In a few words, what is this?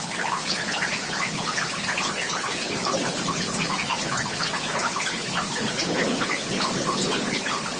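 rain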